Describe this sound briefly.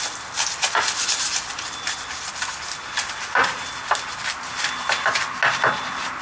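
Hand-held bristle detailing brush scrubbing a soapy alloy wheel and tyre, in irregular sharp scratchy strokes over a light hiss.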